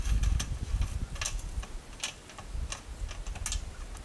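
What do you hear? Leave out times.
Grizzly bear's footsteps in dry, frosty grass.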